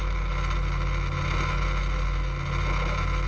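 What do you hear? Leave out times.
Motorboat engine running steadily while under way, a constant drone that holds the same pitch and level throughout.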